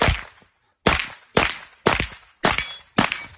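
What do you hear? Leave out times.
A 9mm Inter Ordnance M215 carbine fitted with a compensator fires about twenty rapid shots, mostly as quick pairs with short pauses between them. Each report has a brief echoing tail.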